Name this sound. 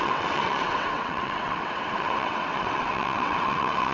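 sea waves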